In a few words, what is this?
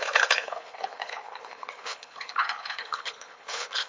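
glassware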